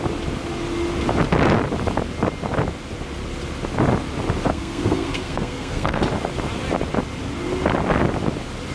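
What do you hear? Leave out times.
Wind buffeting the microphone in repeated gusts over the rush of churning wake water and the drone of boat engines running at speed.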